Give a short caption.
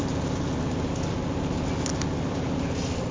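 Cabin noise of a diesel passenger train running at speed: a steady rumble with a humming engine tone, and scattered clicks and rattles from the wheels and carriage.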